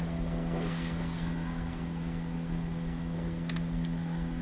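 Steady low motor hum over a faint low rumble, with a couple of faint clicks near the end.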